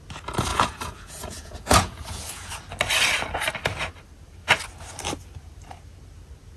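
A plastic DVD case being handled and opened: hands rub and scrape on the case, with one sharp click about one and a half seconds in as the case snaps open, then more rubbing and a few lighter clicks.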